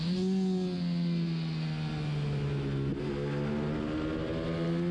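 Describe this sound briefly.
A 125cc racing minibike's engine heard onboard at race pace, held at high revs.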